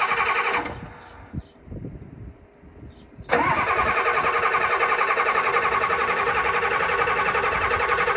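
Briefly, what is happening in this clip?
Starter cranking a Ford pickup's diesel engine on a cold start.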